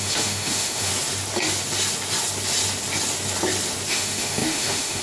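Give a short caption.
Fine semolina roasting in ghee in a stainless steel frying pan on medium heat: a steady soft sizzle.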